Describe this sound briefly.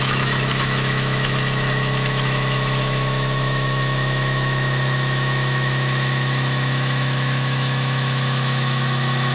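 A 1-1/4 inch Kennametal HARVI I TE end mill cutting 4140 steel on a 100 HP Ibarmia CNC machine.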